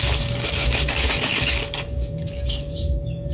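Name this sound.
plastic bag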